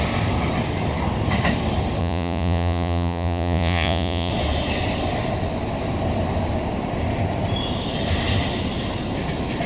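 Electric train running along the track as it moves away, a steady rumble with a few light clicks from the wheels.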